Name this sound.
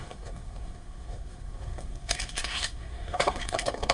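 bolts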